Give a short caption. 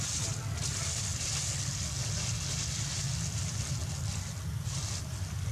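Steady low rumble of wind buffeting the microphone, with several short spells of high hiss.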